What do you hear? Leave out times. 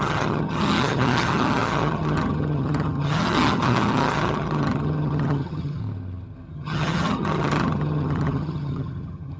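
Chevrolet Silverado Z71 V8 running a Flowmaster Super 10 chambered muffler with no catalytic converters.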